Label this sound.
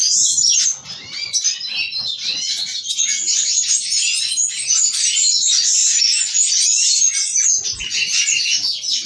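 canary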